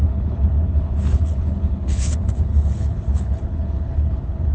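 Steady low road rumble of a moving car, heard from inside the cabin through a phone's microphone. A couple of brief hissy noises come about a half and one and a half seconds in.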